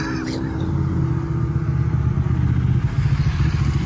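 A supercar's engine running at low revs as the car approaches, a deep note with a rapid pulse that grows steadily louder. There is a short rush of noise at the very start.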